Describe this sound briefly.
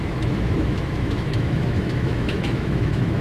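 Amtrak Silver Meteor passenger train rolling along the track, heard from inside the coach: a steady low rumble of wheels on rail with scattered light clicks.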